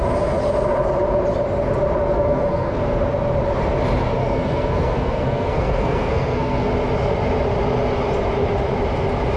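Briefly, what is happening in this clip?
Singapore MRT train running steadily between stations, heard from aboard: a continuous rumble with a humming tone running through it.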